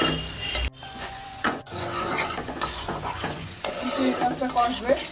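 A metal spoon stirring and scraping prawns through spice paste in a metal pot while they sizzle in oil, with a brief dip in the sound about a second in. The prawns are being sautéed in the masala.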